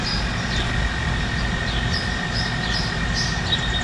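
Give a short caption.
Steady low hum of outdoor air-conditioning condenser units.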